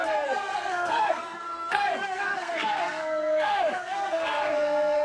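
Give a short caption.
A group of voices singing and yelling together without instruments, loud, with long held notes and falling whoops.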